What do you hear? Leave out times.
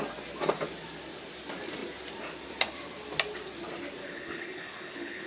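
Sliced hotdogs frying in hot oil in a wok: a steady sizzle, with a few sharp clicks along the way.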